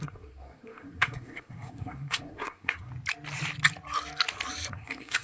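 A person chewing and biting a mouthful of nasi padang rice and chicken close to the microphone, with irregular crunchy crackles several times a second.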